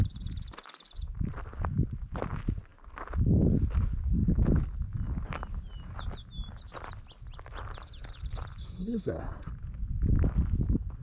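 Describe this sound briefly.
Footsteps on a gravel hiking trail.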